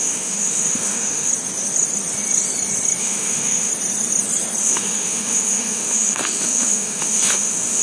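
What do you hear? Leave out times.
Insects chirring steadily at a high pitch.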